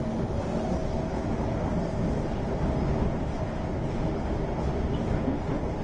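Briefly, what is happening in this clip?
SMRT C151 metro train running at speed on elevated track, heard from inside the carriage: a steady rumble of wheels on rail.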